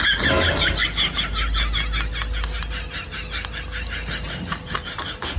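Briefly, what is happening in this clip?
People laughing, in a quick run of repeated pulses.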